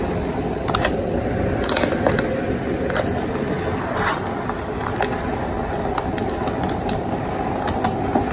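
Metal tongs clicking and tapping lightly against a stainless-steel pot and a plastic instant-rice tub as the tub is pushed down into the water, a few scattered clicks over a steady low rushing background.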